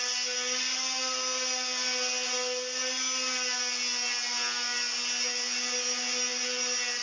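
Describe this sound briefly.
Black+Decker electric sheet sander running steadily, sanding paint on a steel motorcycle gas tank with 120-grit paper.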